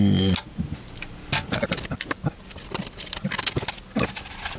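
Small 3D-printed PLA plastic parts being handled and pushed together: scattered light clicks and knocks as the pieces are fitted onto the ring light's bracket. A man's voice is heard briefly at the very start.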